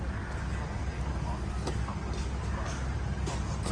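A knife cutting into and prying apart a durian's thick spiky husk, with a few sharp clicks and taps of the blade about two seconds in and near the end, over a steady low rumble.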